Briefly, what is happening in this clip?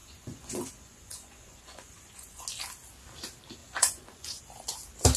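Close-miked eating sounds: scattered short wet smacks and clicks of a mouth chewing leftover rice picked off a foil tray by hand.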